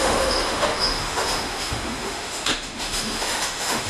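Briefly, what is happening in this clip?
Otis Europa 2000 traction lift car setting off upward.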